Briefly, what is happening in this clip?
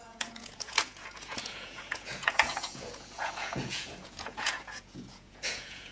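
Close handling noise: hands fiddling with small plastic parts and wiring, an irregular run of clicks, taps and rustles.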